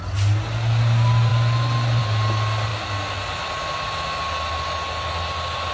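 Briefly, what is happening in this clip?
Handheld heat gun running, its fan blowing a steady rush of air with a thin motor whine, as it is played over wet epoxy resin to push the white pigment into cells and lacing.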